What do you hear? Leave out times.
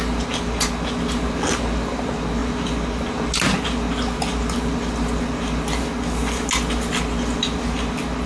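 A person chewing a mouthful of bulgogi and rice, with scattered small wet mouth clicks and smacks.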